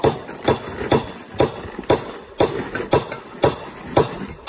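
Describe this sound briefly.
Steady hammering.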